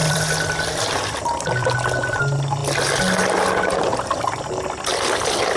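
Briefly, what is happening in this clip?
Water poured from a jug into a basin of snails, splashing and trickling over the shells.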